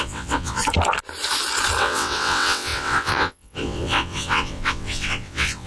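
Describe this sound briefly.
Close-miked eating of ramen noodles: wet chewing clicks.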